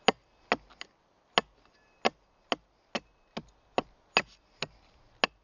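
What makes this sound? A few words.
axe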